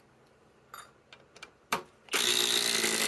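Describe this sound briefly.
Cordless impact driver (SKIL Power Core 20) hammering long structural screws into a wooden timber.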